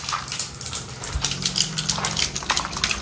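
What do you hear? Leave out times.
Toys being washed: water splashing, with a quick irregular run of small clicks and knocks as the plastic toys are handled.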